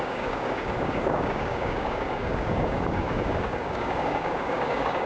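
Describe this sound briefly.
A long freight train of container flatcars rolling past on the rails: a steady clatter and rumble of wheels that slowly fades as the train moves away.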